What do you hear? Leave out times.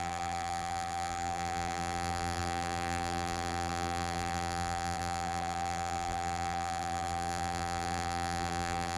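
Electric motor and propeller of a Super Cub model airplane in flight, heard from on board: a steady whine with a low hum under rushing air.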